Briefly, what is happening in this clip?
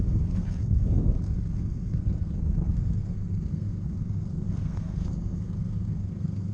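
Steady low wind rumble on the microphone aboard a small boat.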